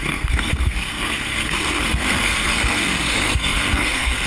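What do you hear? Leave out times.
Off-road motorcycle engine running at speed, mixed with rough wind buffeting on the microphone. Frequent irregular knocks come from the bike hitting bumps in the trail.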